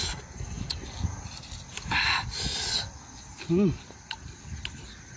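A man eating sour bilimbi fruit with chili salt: scattered small clicks of chewing, and two hissing sucks of breath about two seconds in. Just before four seconds comes a short call that rises and falls in pitch.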